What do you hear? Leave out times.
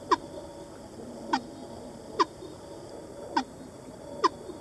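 Recording of fin whale calls.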